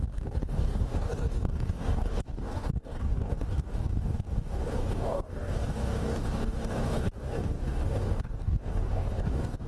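Suzuki V-Strom motorcycle engine running under way, heard from the rider's position with heavy wind noise over the microphone; the engine pitch rises about halfway through as the rider gets back on the throttle.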